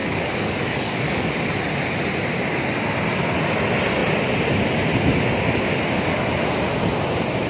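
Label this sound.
ocean waves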